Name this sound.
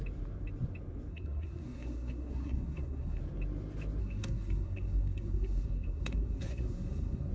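van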